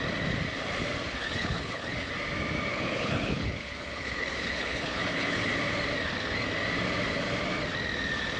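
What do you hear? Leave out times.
Motorcycle engine running under way, its speed rising and falling again and again as the rider accelerates and eases off along a rough lane.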